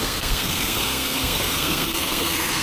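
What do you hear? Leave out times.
Steady rushing of a waterfall.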